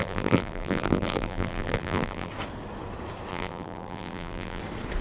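Mountain bike rolling down a wet dirt singletrack: tyre noise with a string of knocks and rattles from the bike over bumps, and wind noise on the microphone.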